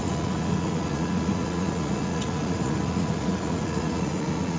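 Tractor engine running steadily as the tractor drives along at speed, a dense, unbroken mechanical drone.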